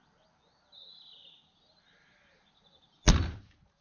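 A single air rifle shot, a sharp crack about three seconds in that dies away within half a second, fired at a rat. Faint bird chirps are in the background.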